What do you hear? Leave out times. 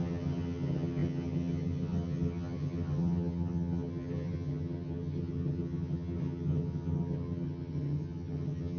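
A large group of motorcycles, many of them sport bikes, running at low speed together, with engines revving and easing off so that their pitches rise and fall over one another.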